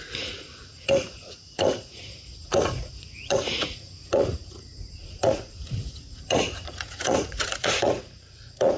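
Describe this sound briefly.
A long-handled blade chopping into green bamboo poles to split them.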